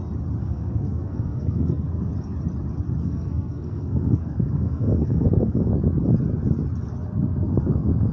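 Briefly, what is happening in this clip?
Steady low outdoor rumble, with scattered light clicks and scrapes.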